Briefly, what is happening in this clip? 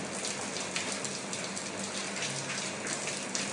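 Rainwater running steadily from a leaking downpipe joint, where the square downpipe has slipped out of the round pipe below it, so the water spills outside the pipe.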